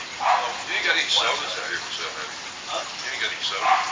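A dog barking several short barks, with people's voices in the background.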